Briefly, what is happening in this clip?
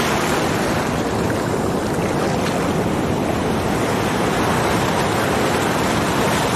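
Ocean surf with wind.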